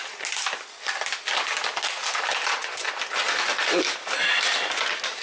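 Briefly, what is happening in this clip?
Clear plastic parts bag crinkling and rustling as it is handled and torn open by hand, a quick run of small crackles.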